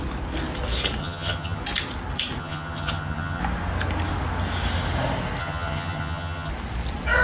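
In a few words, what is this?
rooster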